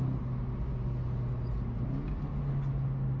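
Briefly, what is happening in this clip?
VW Golf 7 GTI TCR's turbocharged 2.0-litre four-cylinder running hard at track speed, heard from inside the cabin over steady road and tyre noise on a wet surface.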